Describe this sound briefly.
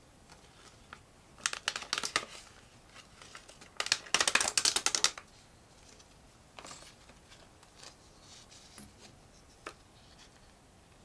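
Plastic LEGO pieces being handled and snapped together: scattered sharp clicks.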